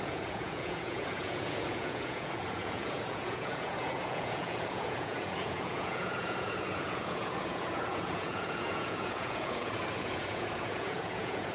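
Steady rumbling, rushing din of a pendulum swing ride running in an indoor amusement hall, with a faint wavering tone in the middle.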